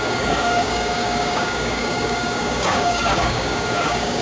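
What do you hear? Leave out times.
Hydraulic forging press running steadily under a hot Damascus billet as the ladder dies press the ladder pattern into it, with a faint whine from the pump that comes and goes.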